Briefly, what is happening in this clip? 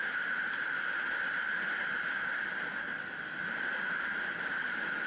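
Jet ski running at speed.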